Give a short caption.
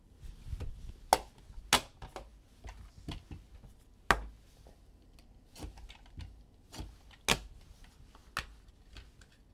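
Packs of basketball trading cards being opened by hand and the cards handled: irregular sharp clicks, crinkles and snaps of wrappers and card stock, a few of them much louder than the rest.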